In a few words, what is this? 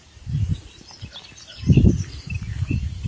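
birds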